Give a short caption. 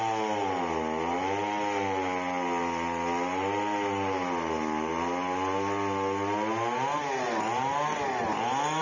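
Two-stroke chainsaw ripping lengthwise through a large merbau log, running loud and steady.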